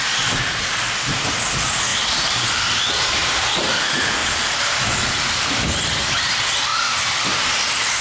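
1/10-scale 4WD electric RC buggies racing: high-pitched motor and gear whine rising and falling with the throttle, with several low thumps as buggies land off jumps on the carpet track.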